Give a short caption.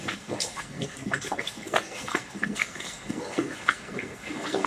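Footsteps splashing irregularly through shallow water on the cobbled floor of a brick culvert, over the steady rush of an underground waterfall further down the tunnel.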